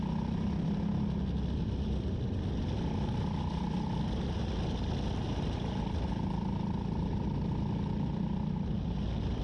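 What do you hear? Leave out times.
Cadet wing sprint car's engine running at speed, heard from on board as the car laps a dirt oval.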